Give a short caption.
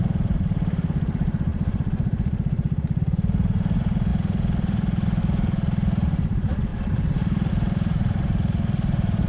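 A vehicle running steadily, its low rumble the loudest sound throughout.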